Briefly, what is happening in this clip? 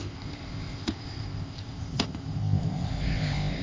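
Cardboard toy box being handled and turned over by hand.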